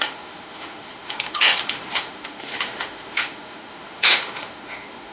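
Thin protective plastic wrap being pulled off a CPU cooler, crinkling in a series of sharp crackles and snaps, the loudest about three and a half seconds in.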